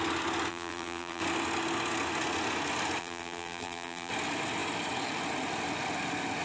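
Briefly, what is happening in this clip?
Yanmar crawler combine harvester running under load as it cuts rice, a steady engine-and-machinery drone.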